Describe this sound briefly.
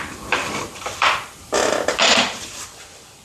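Wet hands working a clay mug on a pottery wheel: irregular wet squishing and scraping.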